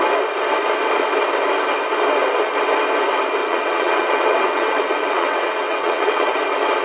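Steady hiss of radio static from a receiver's speaker, with one sharp click just after the start.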